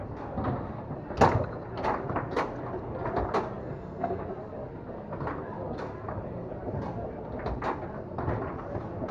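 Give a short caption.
Foosball play on a Tornado table: irregular sharp clacks of the hard ball being struck by the plastic men and of the rods knocking.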